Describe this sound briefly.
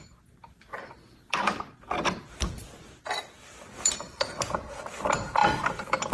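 Antique cast-iron bench vise being worked shut by its sliding handle.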